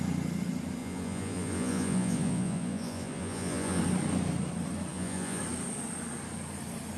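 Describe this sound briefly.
CrossCountry Voyager diesel multiple unit accelerating away from the platform.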